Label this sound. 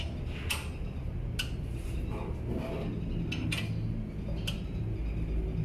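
brake caliper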